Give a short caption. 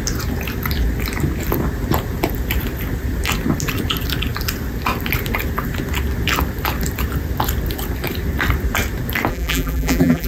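Miniature dachshund chewing and crunching diced summer vegetables: an irregular run of faint, crisp crunches and clicks.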